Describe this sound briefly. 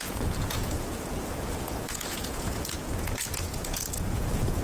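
Thin branches of a bare tree being snapped and broken off by hand.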